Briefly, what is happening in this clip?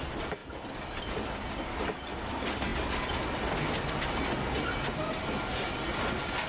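Norfolk and Western 611, a J-class 4-8-4 steam locomotive, working hard.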